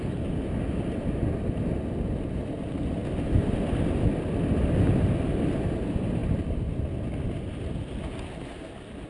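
Wind buffeting the camera microphone, mixed with mountain bike tyres rumbling over a dirt singletrack. The noise is loudest around the middle and eases off near the end.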